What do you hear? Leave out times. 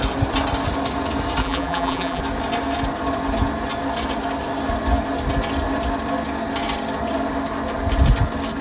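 The motor of a KM-25 tobacco baling press runs with a steady hum while the press's pressing plate moves slowly.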